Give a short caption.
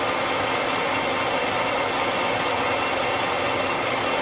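Metal lathe running steadily, its carbide tool turning the copper bars of an electric-motor commutator.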